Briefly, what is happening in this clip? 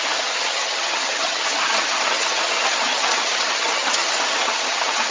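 Steady rain falling: an even hiss with faint drop ticks scattered through it.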